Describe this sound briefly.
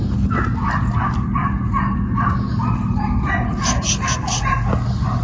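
A dog barking and yipping in repeated short bursts, over a steady low hum.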